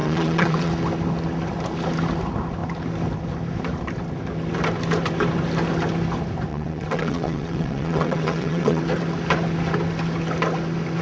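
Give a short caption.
Wind buffeting the microphone and water rushing past an A-Class catamaran under sail, with a steady low hum underneath.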